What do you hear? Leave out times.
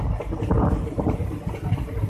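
Passenger train coach running along the track, heard from an open window: a constant rumble from the wheels, with irregular knocks and rattles from the wheels and carriage.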